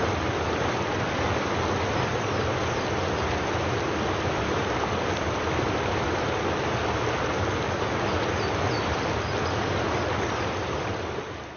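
Woodland brook rushing and splashing over rocks in a steady, even flow, fading out about eleven seconds in.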